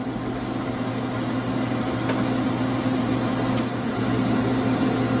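Pit Boss 7 Series vertical pellet smoker running, its fan giving a steady hum, with a couple of light clicks.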